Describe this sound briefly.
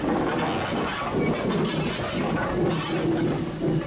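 1927 Vulcan 0-4-0T saddle tank steam locomotive working, a loud steady mix of steam and mechanical noise with repeated exhaust beats.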